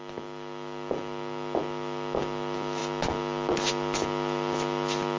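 Electrical mains hum with a buzzy stack of overtones, fading in from silence and slowly swelling. Sharp crackles break through it every half second or so, coming more often from about halfway through.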